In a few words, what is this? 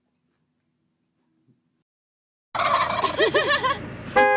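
turkey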